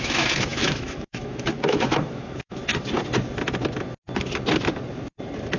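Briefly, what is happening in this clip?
Groceries being restocked into a fridge: plastic bottles and containers knocking and clattering as they are set in place, with packaging rustling. The sound comes in quick bursts, each cut off abruptly, over a faint low hum in places.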